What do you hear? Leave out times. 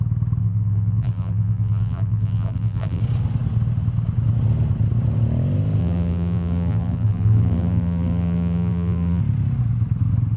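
BMW R1200GS Adventure's boxer-twin engine idles steadily.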